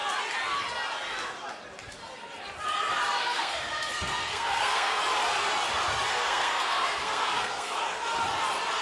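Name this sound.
crowd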